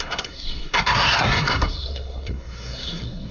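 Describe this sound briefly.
Old clay barrel roof tiles being lifted and shifted by hand, knocking, clinking and scraping against each other and the roof in uneven bursts.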